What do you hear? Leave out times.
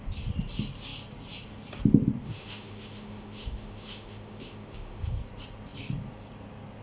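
Dry breadcrumbs rustling and scraping in a wooden bowl as a pandesal dough ball is rolled through them by hand, with several soft thumps against the table. A faint steady hum runs underneath.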